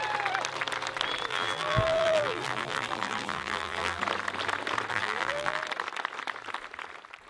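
Crowd of guests clapping and cheering, with a few whoops and shouted calls over the applause, fading out near the end.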